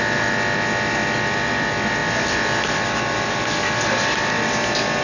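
A steady electrical buzz in a small room, with a few faint clicks.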